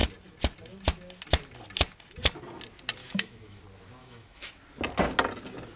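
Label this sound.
ramrod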